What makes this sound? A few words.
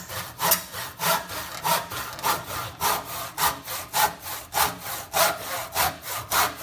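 hand saw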